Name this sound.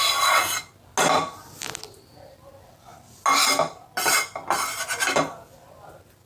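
spoon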